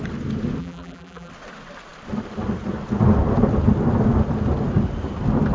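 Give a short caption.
Thunder from a passing storm.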